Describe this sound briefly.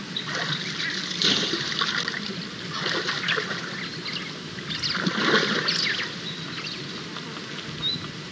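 Birds calling over and over, with the sloshing and splashing of a young African elephant wading in a muddy waterhole.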